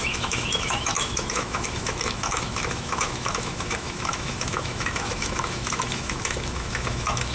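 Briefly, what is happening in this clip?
Rapid, irregular clicking of a 3/8-inch ratchet with a spark plug socket running spark plugs down into the cylinder head.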